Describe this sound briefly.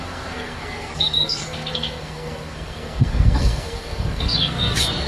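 Small birds chirping around a rural yard.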